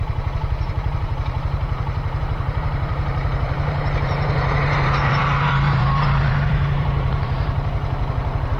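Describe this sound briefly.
Honda Foreman 520 ATV's single-cylinder engine idling steadily while side-by-sides drive past.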